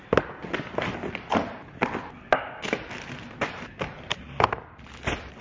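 Groceries being taken out of paper bags and set down on a kitchen counter: an irregular run of thuds and taps, two or three a second, with the rustle of paper bags and plastic packaging between them.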